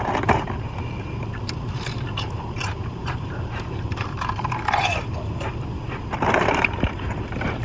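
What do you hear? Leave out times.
Crunchy potato chips (bacon-wrapped jalapeno flavoured Lay's) being bitten and chewed: a run of small crisp cracks.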